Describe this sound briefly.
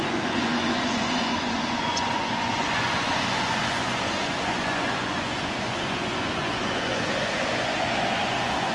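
Yamanote Line electric commuter trains running on the elevated tracks, wheel and motor noise with a faint motor whine over a steady hiss of rain and city traffic.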